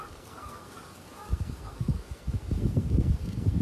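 A crow cawing in a quick run of short calls, fading out after about two seconds. From about one and a half seconds in, louder irregular low thumps and rustling close to the microphone take over.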